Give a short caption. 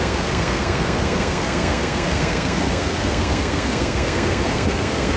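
A small waterfall rushing steadily over rocks: an even, unbroken rush of water.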